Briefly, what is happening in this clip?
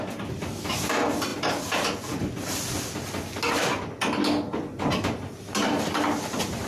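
Perforated filter panels being pushed and fitted into a spray booth's sheet-metal frame: irregular rustling, scraping and knocks of the filter against the metal.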